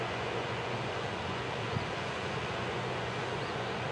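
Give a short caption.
Floodwater pouring through the open spillway gates of a small river dam: a loud, steady rush of falling water, with a lot of water coming through.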